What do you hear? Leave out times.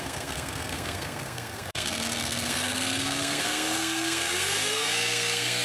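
Super stock two-wheel-drive pulling truck, a red Ford Ranger, running at full throttle under load while dragging the weight sled.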